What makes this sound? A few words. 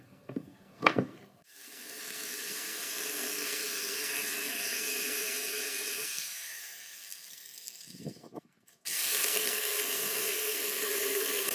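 chainsaw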